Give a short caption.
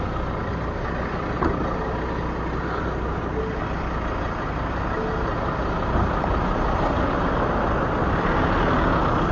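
A minivan driving past on a road.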